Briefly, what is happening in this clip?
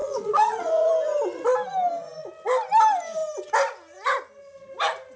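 Two dogs howling along with a civil defense siren test, their wavering howls broken by sharp barks and yips. Underneath, the siren holds a steady tone that slowly rises and falls.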